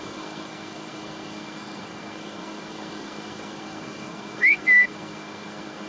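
A walk-behind lawn mower's engine running steadily in the background; about four and a half seconds in, a short, loud two-note whistle cuts over it: a quick rising note, then a brief held one.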